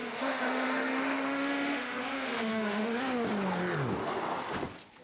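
Peugeot 208 rally car's engine running hard at high revs through a corner, the pitch holding, wavering, then falling away about three and a half seconds in, with a hiss of tyres and gravel under it.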